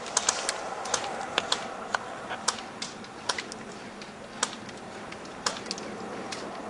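Scattered sharp clicks of airsoft gunfire, single shots at irregular intervals of roughly two a second, over a steady hiss.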